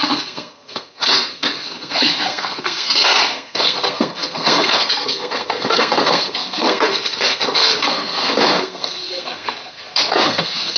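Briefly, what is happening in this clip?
Cardboard box and clear plastic packaging of a gaming headset being handled and opened by hand: an irregular run of scrapes, rustles and sharp knocks.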